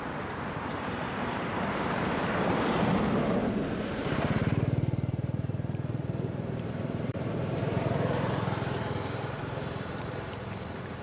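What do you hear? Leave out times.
Vehicles passing along the road one after another: tyre and engine noise swelling and fading.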